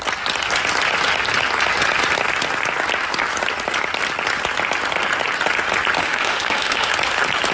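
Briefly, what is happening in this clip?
Theatre audience applauding.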